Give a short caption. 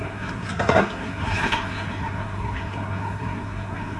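Cardboard food packaging picked up and handled.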